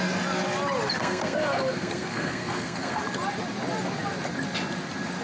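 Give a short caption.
Kiddie car ride turning, with a steady low hum and a few faint knocks.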